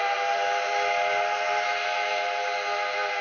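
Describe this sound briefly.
C62 steam locomotive's whistle blown wide open.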